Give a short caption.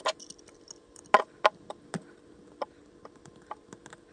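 Plastic LEGO pieces clicking, tapping and rattling as they are handled and pressed together, in irregular bursts with short pauses between.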